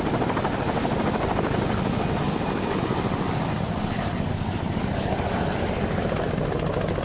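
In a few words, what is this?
helicopter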